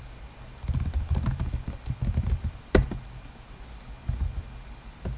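Typing on a computer keyboard: a run of soft key presses, with one sharp, louder keystroke about two and a half seconds in and a few lighter taps near the end.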